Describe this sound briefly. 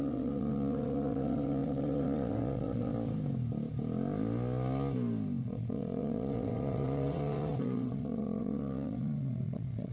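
Small underbone motorcycle engine revving hard under load as it climbs a steep slope of loose rubble and mud, its pitch rising and falling again and again as the throttle is worked.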